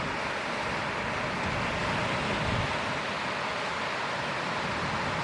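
Steady roar of ocean surf breaking, with a brief low rumble swelling about halfway through.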